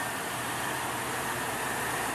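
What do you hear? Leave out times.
KiHa 187 series diesel railcar idling at the platform: a steady engine drone with a low hum that does not change.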